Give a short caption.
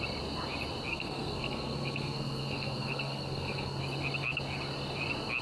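A chorus of calling frogs: a steady high trill with short, louder chirps repeating through it.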